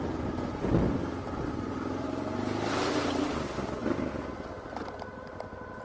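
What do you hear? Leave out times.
Honda motorcycle engine running and revving on a dirt track, its pitch rising and falling.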